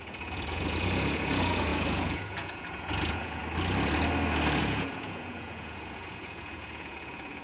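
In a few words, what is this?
tractor engine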